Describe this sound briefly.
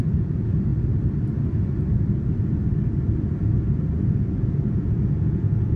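Cabin noise of a Boeing 787-9 airliner climbing out after take-off: a steady low rumble of the engines and rushing air, with a faint steady whine above it.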